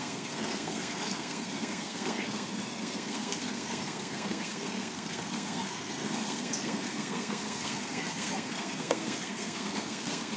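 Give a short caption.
Freight train of open box wagons rolling past steadily, its wheels rumbling and clattering on the rails in an even, unbroken run.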